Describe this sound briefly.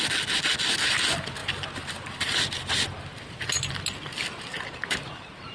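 Shoes scuffing and scraping through dry, loose soil, with crunching footsteps over the dry ground.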